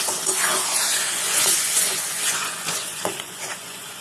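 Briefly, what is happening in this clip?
Chicken pieces sizzling in a thick spiced masala in a pan as they are stirred and dry-fried without water, with scattered taps from the stirring.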